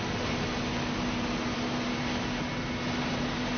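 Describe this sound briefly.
Weber KLE 2000 wide belt sander running with a loud, steady machine noise as a board is fed in on its conveyor.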